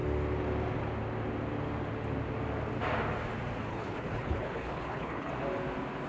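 Street traffic ambience: a steady low rumble of car traffic, with a brief hissing swell about two and a half seconds in.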